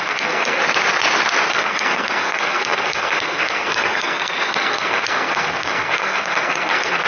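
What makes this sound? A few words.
applause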